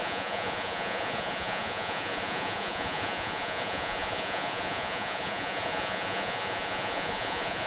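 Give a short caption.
Henry canister vacuum cleaner running with a steady, even whoosh of its suction motor.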